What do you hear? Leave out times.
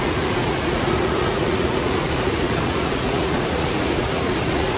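Indoor water park ambience: a steady, even rush of spraying and falling water from splash-pad fountain jets and a water play structure.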